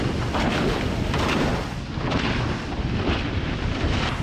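Powerboat running fast through chop: a steady low rumble of wind and motor with repeated thuds and splashes, about one to two a second, as the hull slams into the waves.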